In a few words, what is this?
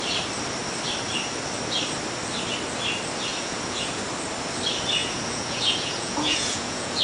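animal chirp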